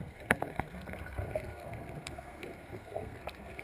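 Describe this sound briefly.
Underwater sound of a scuba dive: the diver's regulator breathing and rushing, gurgling exhaust bubbles.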